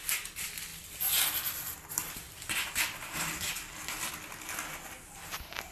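Irregular rustling and scratching as a cat moves about in a cardboard box lined with a cloth, with scuffs loudest near the middle.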